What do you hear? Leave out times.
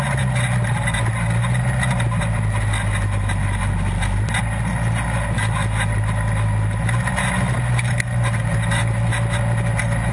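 Polaris RZR side-by-side's engine running under way, heard from inside its open cab.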